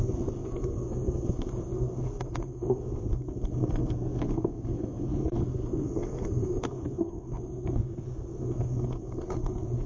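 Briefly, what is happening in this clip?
Mountain bike being ridden along a dirt trail: a steady rumble of tyres over the ground, with scattered sharp clicks and rattles from the bike over bumps.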